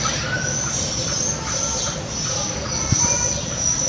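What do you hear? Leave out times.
A continuous high-pitched chirring animal call that wavers slightly, over light rain falling on pond water.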